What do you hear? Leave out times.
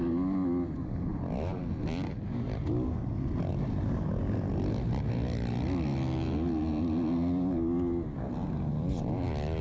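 Motocross bike engine racing at high revs, heard from a helmet-mounted camera, its note rising and falling over and over as the rider accelerates, shifts and backs off through the track's corners and jumps.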